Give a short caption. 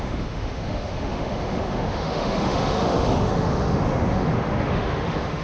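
Ocean surf washing onto a beach, swelling and ebbing, with wind buffeting the microphone.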